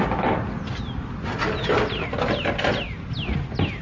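A bird singing a run of quick down-slurred whistles, repeated several times, over short knocks and clatter of plastic containers being handled, with one sharp knock near the end.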